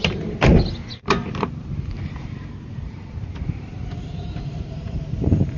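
Front door of a Jeep Cherokee XJ being shut: one loud, sharp thump just under a second in, followed by a lighter knock, then only a faint steady outdoor background.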